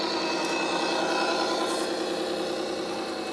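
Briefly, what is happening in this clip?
Tamiya Knight Hauler 1/14 RC truck's sound module playing a V8 engine sound, idling and revving up as the truck drives.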